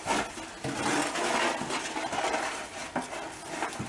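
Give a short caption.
A hand rummaging through dry leaves, grass stems and twigs in a stainless steel sink: rustling, with light scrapes and taps on the metal.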